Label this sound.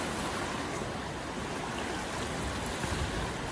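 waves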